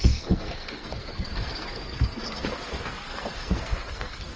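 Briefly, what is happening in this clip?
Small waves lapping and slapping against the hull of a plastic sit-on-top kayak, with irregular low knocks.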